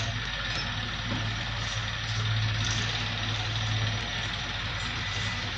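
Low steady hum over a faint even hiss, with no speech; the hum grows a little louder through the middle and eases off again.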